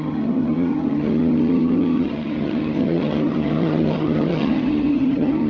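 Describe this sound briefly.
GasGas EC350F four-stroke single-cylinder enduro engine running under throttle on a dirt track, its pitch wavering as the throttle is worked.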